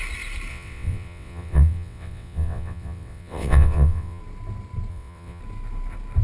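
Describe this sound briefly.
Jeep Wrangler's engine revving and labouring as it drives through mud.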